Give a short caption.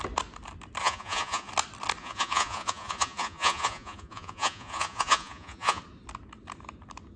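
Plastic Rubik's Cube being turned by hand, its layers clicking and clacking in runs of quick turns. The runs are broken by pauses.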